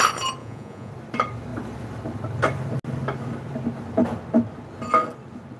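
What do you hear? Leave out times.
Steel brake drum of an Isuzu truck clinking and knocking against the hub and studs as it is rocked by hand to work it off.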